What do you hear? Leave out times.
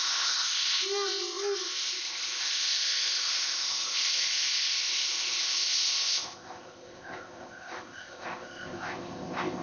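Steam locomotive L 509, an 1877 2-4-0 side tank engine, hissing loudly with steam blowing out around its wheels.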